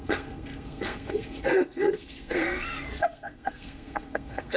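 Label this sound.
dog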